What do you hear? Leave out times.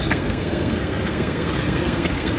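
Steady rain falling, an even hiss of drops.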